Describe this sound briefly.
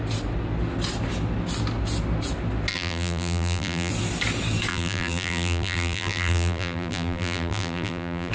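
Aerosol spray paint cans hissing in quick repeated short bursts.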